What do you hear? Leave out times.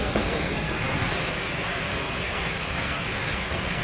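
Steady loud roar of jet aircraft running on an airport apron.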